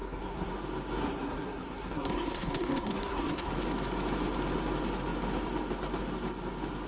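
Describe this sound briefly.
Supercooled water freezing rapidly in a glass beaker.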